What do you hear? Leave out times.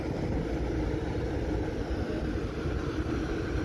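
CPTM Série 2100 electric multiple unit standing powered up at the platform, its onboard equipment giving a steady, even hum.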